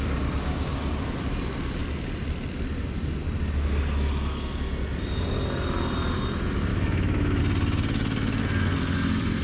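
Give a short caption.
Steady city-road traffic: vehicles passing one after another, engines and tyres rumbling, the noise swelling and easing as each goes by.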